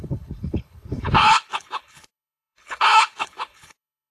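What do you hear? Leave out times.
Domestic chickens.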